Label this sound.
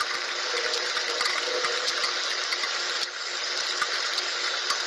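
rain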